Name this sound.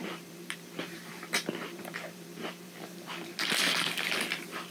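chewing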